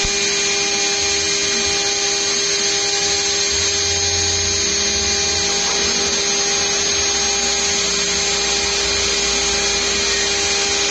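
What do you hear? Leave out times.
CNC milling machine running, its spindle turning a small end mill that cuts an aluminium mold block flooded with cutting oil.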